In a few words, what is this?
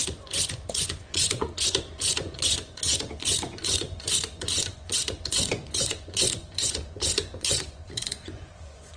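ratchet wrench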